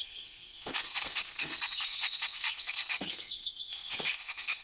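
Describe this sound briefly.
Birds chirping and twittering in a steady chorus of short, high calls.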